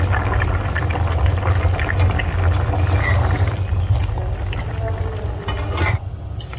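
Curry simmering in an aluminium wok, with the wet sounds of a spoon stirring and liquid being poured in, over a low steady hum. A brief louder noise comes about five and a half seconds in, and the liquid sounds are quieter after it.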